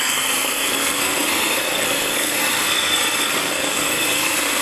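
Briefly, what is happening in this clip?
Miyako electric hand mixer switched on and running steadily on a slow setting: a motor whine with a low hum. Its beaters are working flour into a butter-and-egg cookie dough.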